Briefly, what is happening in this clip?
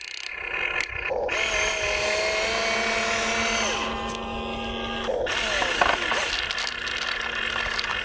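Small electric motors of a toy RC excavator whining as the boom, arm and bucket move, the pitch stepping and gliding as each motion starts and stops.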